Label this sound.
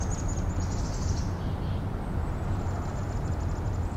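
insect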